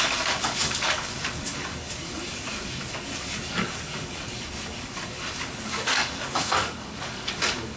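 Whiteboard eraser wiping marker off a whiteboard in short rubbing strokes. There is one run of strokes at the start and another about five and a half seconds in.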